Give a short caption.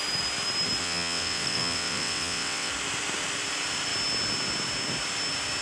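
Bosch GCO 200/220 cut-off saw's universal motor and blade running up with a high whine, running steadily.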